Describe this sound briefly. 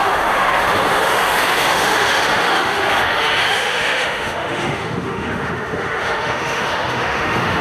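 Jet engine of a Saab Viggen flying overhead: a continuous rushing jet noise that swells and eases as the aircraft moves across the sky.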